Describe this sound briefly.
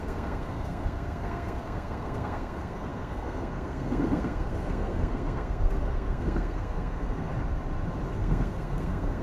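JR East 415-series electric train heard from inside its front car while running along the line: a steady low rumble of wheels and running gear with a few steady tones from the motors.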